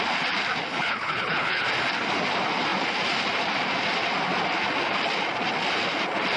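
Skis sliding and scraping over packed snow during a downhill run, a steady rushing hiss, with wind on the microphone.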